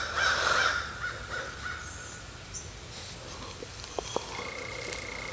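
A bird calling outdoors in a quick run of repeated calls starting just after the beginning and lasting about a second and a half. Later there are two faint clicks, and a thin steady high tone begins near the end.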